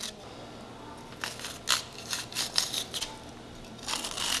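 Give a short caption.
A knife shaving sweet corn kernels off the cob.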